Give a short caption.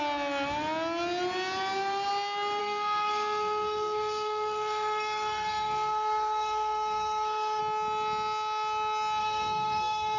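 Outdoor tornado warning siren wailing on several tones at once.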